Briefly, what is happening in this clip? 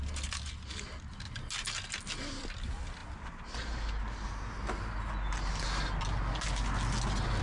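Wind buffeting an outdoor camera microphone as a low rumble, swelling louder late on before dropping off, with handling knocks and a few sharp clicks.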